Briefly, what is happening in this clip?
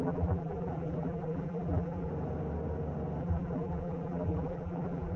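Case IH Puma 240 tractor's six-cylinder diesel engine running steadily under load, pulling a plough.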